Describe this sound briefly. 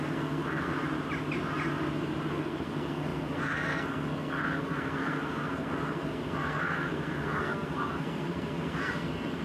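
SM42 diesel shunting locomotive's a8C22 engine running with a steady low hum.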